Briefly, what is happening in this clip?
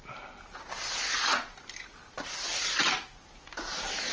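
Steel finishing trowel scraping across a packed bed of deck mud (sand-cement mortar) in repeated strokes, smoothing the shower floor to a finish.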